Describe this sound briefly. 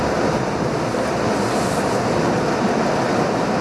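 Steady road noise of a vehicle driving on a wet highway: an even rush of tyre and engine noise.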